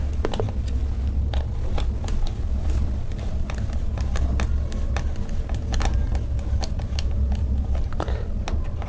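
Screwdriver turning out the small screws of a coffee-machine gear motor's housing: scattered light clicks and scrapes of the bit in the screw heads.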